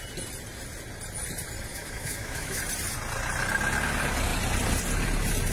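Motorcycle engine running and getting louder from about three seconds in as it comes close, over steady background noise.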